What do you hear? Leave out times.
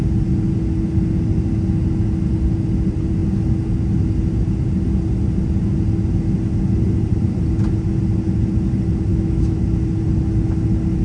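Inside the cabin of a Boeing 767-300ER holding still on the taxiway: its turbofan engines idling together with the cabin air, a steady low rumble with a constant hum.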